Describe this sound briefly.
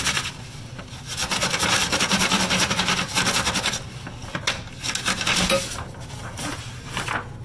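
Texture rubbing over a hairbrush.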